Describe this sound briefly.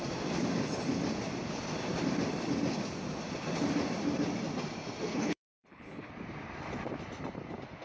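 Toronto Rocket subway train passing close by on open-air track, a steady rumble with a rhythmic clickety-clack of wheels over the switches and rail joints, and some wheel squeal.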